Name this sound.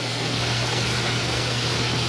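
aquarium pump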